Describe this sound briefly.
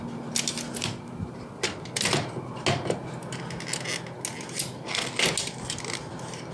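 Low steady hum from an LG ceiling cassette air conditioner's indoor unit.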